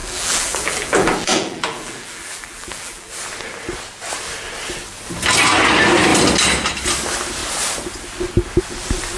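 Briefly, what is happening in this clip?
Old traction elevator car: a steady low hum, broken by several clunks and longer rattling, sliding bursts from the car's doors and gate.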